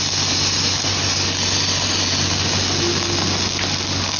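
Oiled flatbread dough sizzling steadily on a hot electric griddle over a constant low hum, with a few faint soft touches near the end as a second sheet of dough is laid on top.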